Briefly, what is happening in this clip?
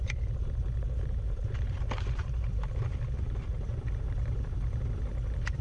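.22 LR rifle firing single shots at a target.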